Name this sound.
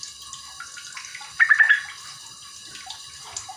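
bulbul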